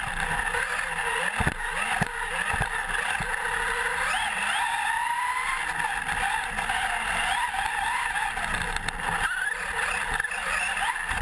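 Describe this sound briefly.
Onboard sound of a Traxxas Slash 4x4 electric RC truck running on a 6-cell NiMH pack: the motor and gear whine rises and falls over and over with the throttle. Under it is the steady noise of the tyres and chassis on the dirt, with scattered knocks from bumps.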